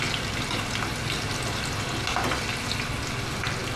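Curry leaves, green chillies and mustard seeds sizzling in hot oil in a small tadka pan as they are stirred with a spoon for tempering. A steady frying hiss with scattered sharp crackles, a couple of them louder in the second half.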